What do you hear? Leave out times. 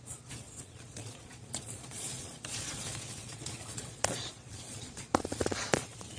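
Rustling and scattered light knocks and clicks from a bamboo pole and mesh fishing net being handled among leafy bushes.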